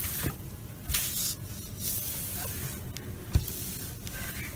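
A clothes iron pressing and sliding over quilt fabric: faint soft swishing rubs of the soleplate on cloth, with a small knock about three and a half seconds in.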